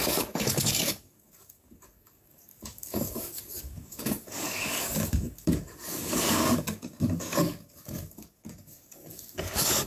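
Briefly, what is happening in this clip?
Corrugated cardboard box being handled and pulled off polystyrene packing: cardboard sides and flaps scraping, rubbing and rustling in several separate bursts, with quieter pauses between.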